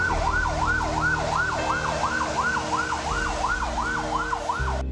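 Fire truck siren in a fast yelp, its pitch sweeping up and down about three times a second. It cuts off suddenly near the end.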